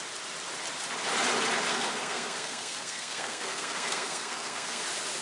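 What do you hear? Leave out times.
Heavy cyclone rain pouring down onto flooded ground.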